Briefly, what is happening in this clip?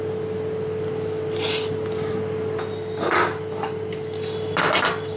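Kitchen utensils knocking against ceramic dishes.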